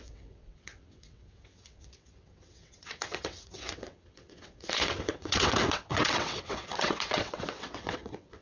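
Plastic dog-treat packet crinkling as it is pulled open by hand: a few scattered crackles at first, then a long run of loud crinkling from about four and a half seconds in.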